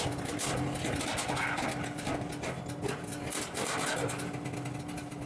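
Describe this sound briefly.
Scattered clicks, taps and knocks as a 60x60 ceiling light panel is pushed up and worked loose from its suspended ceiling grid, over a steady low hum.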